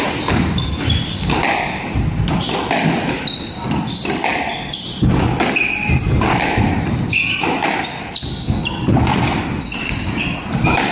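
Squash rally: rackets striking the ball and the ball hitting the walls, with two hard hits standing out about four and a half and eight and a half seconds in. Many short, high squeaks of shoes on the wooden court floor run between the hits.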